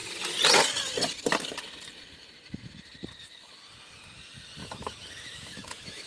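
RC monster truck accelerating hard across asphalt: its motor whines up loudly about half a second in, with a few sharp knocks and rattles as it drives off, then a thin high motor whine that fades as it gets farther away.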